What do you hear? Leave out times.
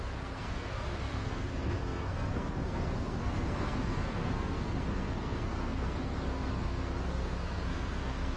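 Small ocean waves breaking and washing up a sandy beach.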